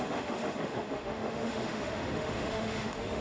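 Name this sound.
freight train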